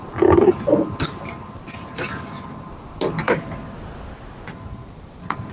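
Scattered sharp clicks and taps with a few brief rustles: things being handled close to a phone microphone.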